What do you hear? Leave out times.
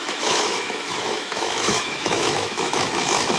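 Electric hand mixer running loud, its beaters whirring through thick pumpkin batter in a stainless steel bowl.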